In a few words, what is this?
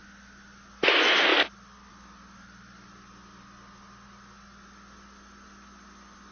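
static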